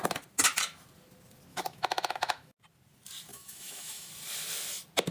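Rapid bursts of plastic clicking and rattling from handling an OxiClean tub, a few seconds apart. In the middle comes a soft hiss of stain-remover powder pouring into a glass jar, and another quick burst of clicks comes near the end.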